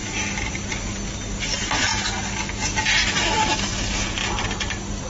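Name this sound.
plastic body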